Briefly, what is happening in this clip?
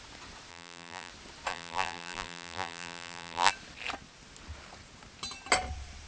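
A thick piece of meat sizzling in a Fujita Kinzoku 'Frying Pan Jiu' iron frying pan over a campfire. A few sharp clicks come first.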